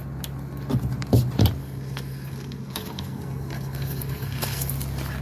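Footsteps on gravel with a few sharp knocks, the loudest about one and a half seconds in, over a steady low hum.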